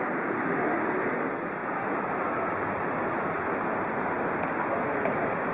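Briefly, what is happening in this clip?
Steady din of a crowd in a large hall: many people talking indistinctly, blending into an even hiss.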